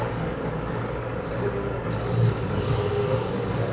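Steady low hum of the room's background noise, with a man biting into and chewing a burrito.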